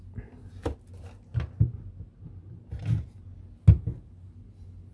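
A few light knocks and rubbing sounds of hands handling a plastic telescope tube, with the loudest knock about three and a half seconds in.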